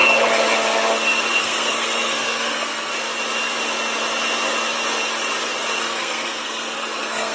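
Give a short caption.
Countertop blender running steadily as it whips eggs, oil and lemon into homemade mayonnaise.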